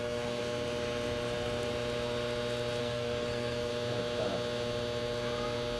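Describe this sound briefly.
Steady electrical mains hum with a stack of overtones, running evenly throughout.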